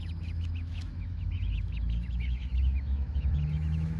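A group of wild ducklings, about four weeks old, peeping rapidly and continuously while they forage in dug soil, over a low rumble.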